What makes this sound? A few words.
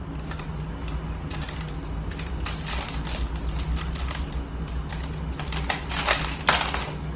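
plastic packaging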